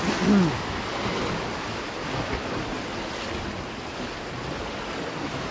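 Strong sea swell washing and breaking over shoreline rocks: a steady rush of surf.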